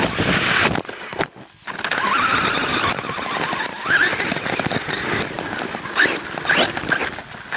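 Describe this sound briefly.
Motor and gear whine of an HSP radio-controlled car, rising and falling with the throttle, with the tyres crunching over dirt, heard from a camera mounted on the car. The whine drops off briefly several times as the throttle is let off.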